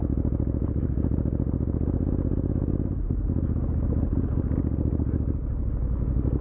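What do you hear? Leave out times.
Honda CRF1100L Africa Twin's parallel-twin engine running steadily as the bike rides a gravel track, heard from the bike with wind noise.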